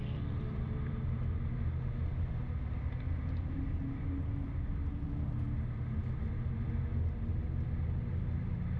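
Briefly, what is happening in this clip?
BMW 530d's straight-six turbodiesel heard from inside the cabin while driven hard, a steady low drone with road and tyre noise, its pitch climbing and falling with the revs.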